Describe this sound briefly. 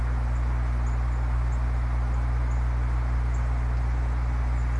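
Steady low hum with a hiss over it, the unchanging background of an outdoor nest camera's microphone.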